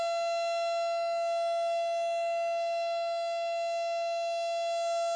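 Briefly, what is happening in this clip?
Federal Signal STH-10 outdoor warning siren sounding a steady single tone in a test.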